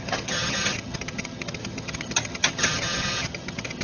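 Bench test equipment being adjusted to raise the input signal: two sharp clicks a quarter-second apart and two short mechanical whirs, over a faint fast ticking.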